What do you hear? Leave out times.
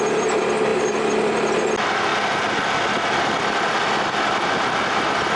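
Off-road vehicle engine running steadily while driving on a dirt and gravel trail, heard from on board.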